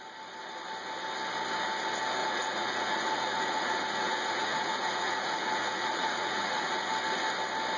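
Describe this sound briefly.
Automated laser marking station running: a steady machine noise with a constant high whine.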